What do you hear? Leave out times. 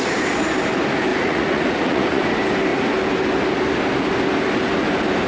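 R62A subway train standing at the platform with its doors open, running a steady hum with a faint constant whine.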